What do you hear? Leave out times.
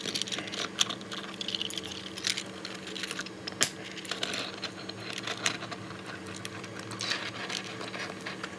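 Hard plastic clicking and clacking as 3D-printed plastic parts are handled, folded and snapped together by hand, with a low steady hum underneath.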